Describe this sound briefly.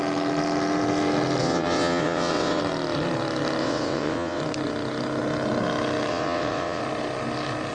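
Engine and propeller of a radio-controlled Udet Flamingo scale biplane in flight, a steady droning note.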